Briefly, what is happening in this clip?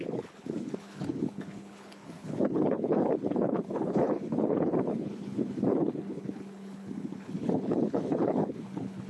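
Wind buffeting the microphone in uneven gusts that rise and fall.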